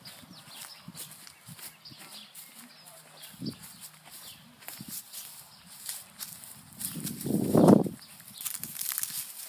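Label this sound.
footsteps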